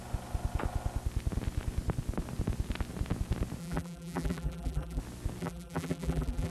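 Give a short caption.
Steady mains hum under a constant, irregular crackle of clicks and pops: the surface noise of a worn 1970s film soundtrack.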